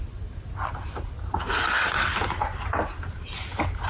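A picture book's page being turned: a soft paper swish about halfway through, with a few faint ticks of handling around it.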